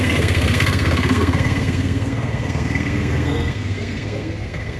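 Motorcycle engine idling steadily, a little louder for the first three or four seconds and then easing off.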